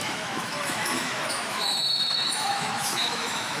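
Basketball game in a large gym: a crowd talking and calling out, with a basketball bouncing on the court. A short high squeak comes about two seconds in.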